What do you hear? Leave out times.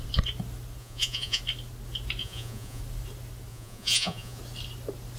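Small sharp clicks and light metal taps in short clusters as a tripod ball head and its quick-release plate are handled.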